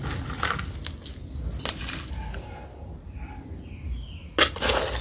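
Terracotta flowerpots knocking and clinking as they are handled and set down, with soil scraping and crunching; sharp knocks at the start and again near the end, the last followed by a short scrape.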